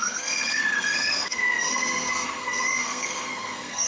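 Electric motor whine from a treadmill and the Lego Technic Porsche 911 RSR RC car driving on its belt: several steady whining tones that waver slightly in pitch. There is a click about one and a half seconds in, after which a low hum joins.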